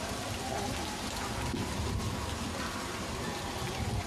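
Steady outdoor background noise with a low rumble, broken by two brief thumps about two seconds in.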